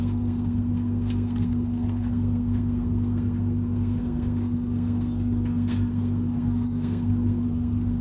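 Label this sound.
dog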